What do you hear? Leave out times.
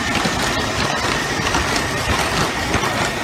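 LEGO train rolling on plastic LEGO track, its wheels clicking rapidly over the rail joints, with a steady high whine from its electric train motor.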